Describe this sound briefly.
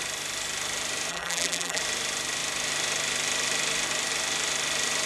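Steady hiss with a low hum and a thin high steady tone, growing slowly a little louder, with no distinct sounds: the background noise of an old recording under silent film footage.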